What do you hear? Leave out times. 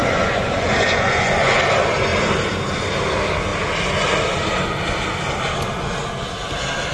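A Boeing 787 jet airliner on final approach passes low overhead.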